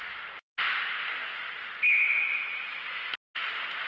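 Ice hockey rink ambience: a steady hiss of arena noise, cut off twice by brief dead silences where clips are spliced together. About two seconds in, a short steady high tone comes in over it and fades.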